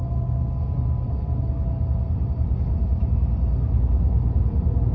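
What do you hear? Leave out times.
Steady low rumble of a moving road vehicle heard from inside its cabin: engine and road noise.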